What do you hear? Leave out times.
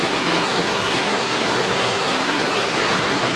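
Shallow woodland stream running steadily over rocks and a cobblestone ford, a constant rush of water.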